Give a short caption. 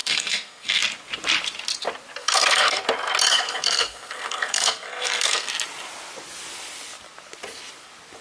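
Irregular clinking and clattering of small hard objects, many quick sharp strikes in clusters, some with a brief ring.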